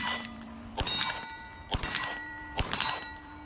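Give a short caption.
A shot-timer start beep.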